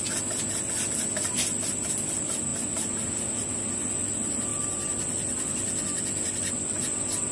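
A brush scrubbing dust and grime off a Stihl MS 180 chainsaw's body in quick repeated strokes, over a steady low hum and a continuous high insect drone.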